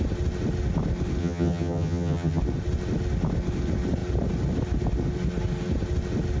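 The engine of a motorised dugout canoe running steadily at speed, with a constant hum and water rushing along the hull.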